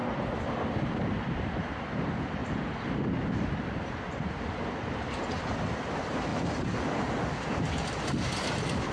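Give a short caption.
Outdoor wind buffeting the microphone: a steady rushing noise with irregular low rumbles.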